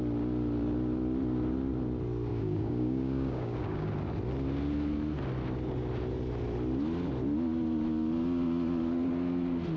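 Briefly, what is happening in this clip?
Suzuki LT-R450 quad's single-cylinder four-stroke engine under way, its revs climbing and dropping again and again as the throttle is opened and shut.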